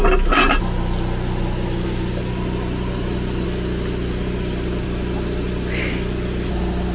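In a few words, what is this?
cat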